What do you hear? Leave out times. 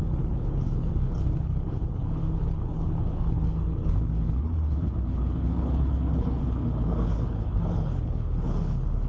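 Nash Metropolitan race car's engine running steadily at low revs, heard from on board the open car as it rolls along, with a low rumble underneath.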